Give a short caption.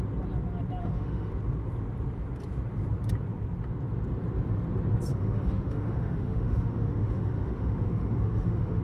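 Steady low rumble of a car driving, heard from inside the cabin: engine and tyre-on-road noise at an even level.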